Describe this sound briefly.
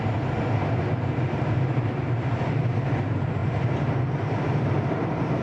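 Interior running sound of a Keio 5000 series commuter train: steady rolling noise of the wheels on the rails between stations.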